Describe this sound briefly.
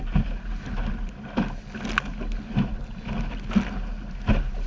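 Wind buffeting the microphone aboard a small sailing dinghy under way in chop, a heavy steady rumble. Water splashes and slaps against the hull, with frequent short knocks as the boat works through the waves.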